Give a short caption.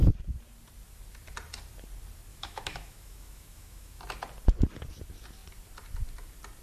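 Typing on a computer keyboard.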